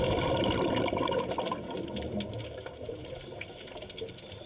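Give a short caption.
Scuba diver breathing through a regulator underwater.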